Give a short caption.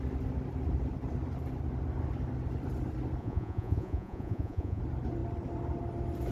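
ADL Enviro 200 single-deck bus under way.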